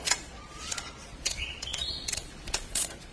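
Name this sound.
ratchet wrench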